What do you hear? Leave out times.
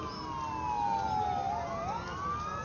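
Emergency vehicle siren wailing.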